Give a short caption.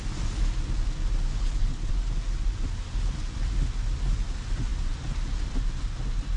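Steady low rumble of tyres on a wet road with a hiss of rain on the glass, heard inside the cabin of a Tesla electric car driving through a rainstorm.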